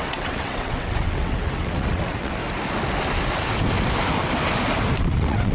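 Wind buffeting the microphone over the steady rush of choppy sea water around a sailing yacht under way.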